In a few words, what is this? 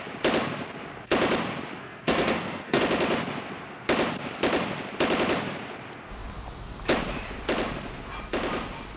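pistol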